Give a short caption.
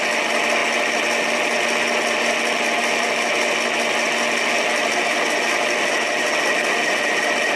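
Metal lathe running steadily with a constant whine, its chuck spinning a bar of metal stock while the cutting tool is run in to scribe a line on it.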